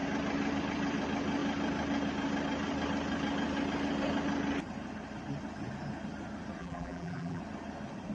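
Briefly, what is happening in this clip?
A steady mechanical hum with a strong low tone and overtones over a broad noise.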